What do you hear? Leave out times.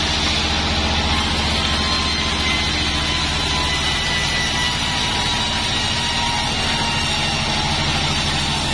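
Band sawmill running steadily while sawing joar wood into beams: a constant, unbroken machine drone.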